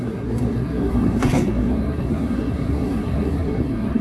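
Hinged steel barrier strut being lowered by hand, with one short metal-on-metal sound about one and a half seconds in, over a steady low rumble.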